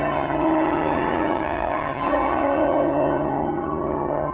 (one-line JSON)
{"title": "Remembrance Day, Worcester Cathedral, UK - Remembrance Day Bells", "date": "2019-11-10 11:00:00", "description": "Recorded from College Green at the back of the cathedral to reduce traffic noise and concentrate on the bells. A single gun salute, the Bourdon Bell strikes 11am. a second gun, muffled singing from inside the cathedral then the bells make their own partly muffled salute. They rang for much longer tha this recording. Recorded with a MixPre 3, 2 x Sennheiser MKH 8020s and a Rode NTG3 shotgun mic.", "latitude": "52.19", "longitude": "-2.22", "altitude": "26", "timezone": "Europe/London"}